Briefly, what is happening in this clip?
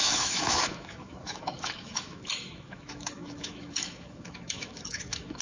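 Close-up eating sounds: wet chewing and mouth clicks throughout.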